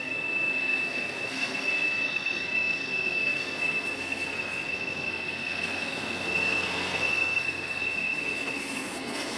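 Intermodal freight train rolling past, its steel wheels squealing in one steady high tone over the rumble of the cars. The squeal stops about nine and a half seconds in, leaving only the rolling noise.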